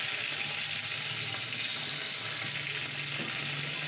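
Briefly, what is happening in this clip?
Khoira fish frying in hot oil in a wok with a steady sizzle.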